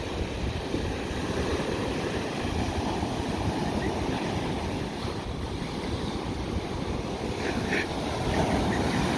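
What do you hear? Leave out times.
Ocean surf.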